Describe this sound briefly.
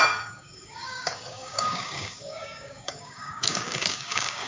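Kitchen utensils clinking and knocking against a metal pan and bowl while batter ingredients are added.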